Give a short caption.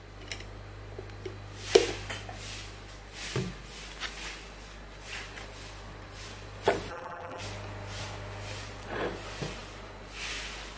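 Handling sounds of a honey jar and a metal spoon: scattered clicks and knocks as the jar is opened and honey is scooped out.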